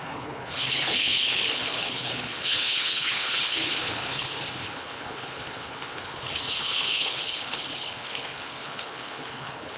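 Batter-coated pumpkin flowers sizzling in hot oil on a flat iron griddle (tawa). The sizzle flares up three times, about a half, two and a half and six and a half seconds in, as each piece is laid on the oil, and dies down after each.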